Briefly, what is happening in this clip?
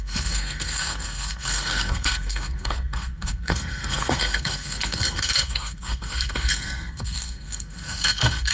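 Paper rustling and scratching as it is handled and rubbed, with brown ink being worked into its edges with a blending tool: irregular short scrapes and ticks.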